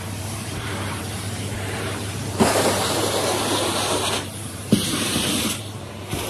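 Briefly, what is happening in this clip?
Numatic Henry cylinder vacuum cleaner running as its hose works over a carpet.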